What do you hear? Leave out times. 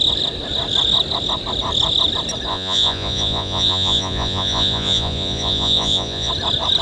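Night chorus of frogs and insects: a steady high trill with rapid, evenly pulsed calls lower down.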